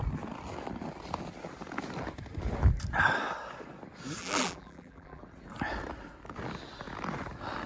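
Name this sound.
footsteps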